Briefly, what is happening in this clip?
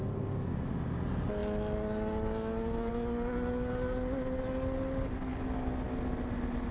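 KTM RC200 single-cylinder engine running at road speed, with wind noise; its pitch rises and falls with the throttle.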